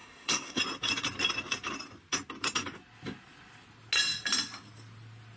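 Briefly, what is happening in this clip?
Steel parts handled on a wooden workbench: a series of scrapes, clinks and knocks as bars, threaded rods and nuts are slid across the wood and fitted together.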